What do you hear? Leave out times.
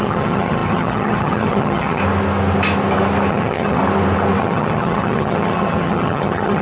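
Induction cooktop running under a pot: a steady electrical hum with the whir of its cooling fan.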